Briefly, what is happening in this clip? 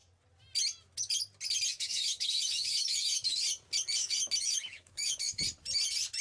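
Birds chirping in short, broken bursts.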